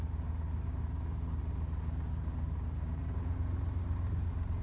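Sailing yacht's inboard engine running steadily under way, getting a little louder about three and a half seconds in.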